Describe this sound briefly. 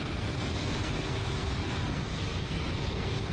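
Airbus A320-200 jet engines during touchdown and the landing roll.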